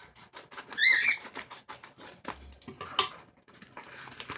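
Plastic mail pouch crinkling and rustling in the hands as it is cut and pulled open, with a rapid run of crackles. About a second in comes one short, high squeak that bends in pitch, the loudest sound here.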